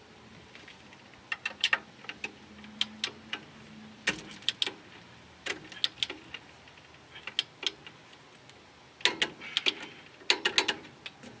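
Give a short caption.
A hand wrench ratcheting in short runs of clicks with pauses between strokes, as bolts on a disc-brake caliper bracket are tightened onto a front spindle. A few metal tool clinks come between the runs.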